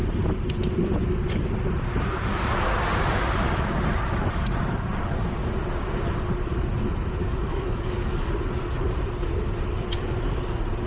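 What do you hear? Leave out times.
Steady low rumble of wind and road noise from a bicycle rolling on asphalt, with a constant hum underneath.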